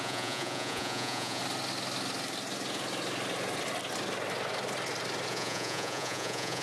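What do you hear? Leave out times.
GX2113 drum wood chipper running and chipping branches fed in on its conveyor: a steady machine hum under a dense noise of wood being cut into chips.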